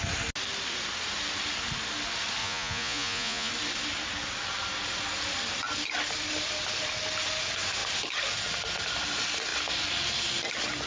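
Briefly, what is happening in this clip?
Pork rib pieces sizzling in a wok with a steady frying hiss, stirred with a metal spatula that scrapes and clicks against the pan again and again.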